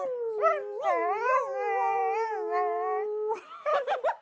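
Australian Shepherd howling in long, wavering drawn-out notes, one held steady for a couple of seconds, breaking into shorter choppy sounds near the end.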